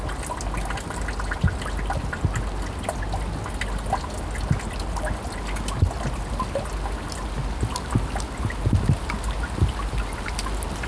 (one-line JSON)
{"title": "St Mary's Church, Swaythling, Southampton, UK - 035 Rainwater", "date": "2017-02-04 21:00:00", "latitude": "50.94", "longitude": "-1.38", "altitude": "10", "timezone": "GMT+1"}